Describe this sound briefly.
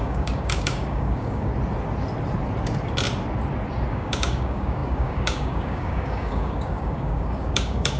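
Small parts being handled.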